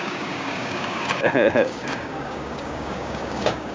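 Steady outdoor traffic noise, with a short voice sound about one and a half seconds in and a few light clicks.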